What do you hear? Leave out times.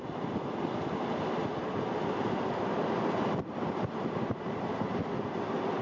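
Steady rushing tyre and wind noise of a car driving at speed on an asphalt road, heard from inside the car, with a few brief dips.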